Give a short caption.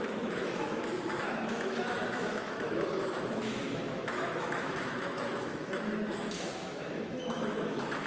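Table tennis play: a celluloid ball clicking sharply off rubber paddles and bouncing on the table, in short rallies. Voices chatter throughout, with further ball clicks from other tables around the hall.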